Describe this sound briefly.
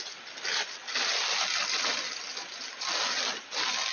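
Plastic bag crinkling and rustling in irregular bursts as it is handled.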